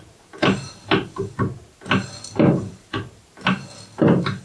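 Slotting tool in the quill of an Optimum MB4 milling machine, hand-stroked like a shaper, scraping through cast aluminium on each stroke to cut an internal keyway in fine 0.05 mm passes. Three strokes, about one every second and a half, each a pair of scraping clicks.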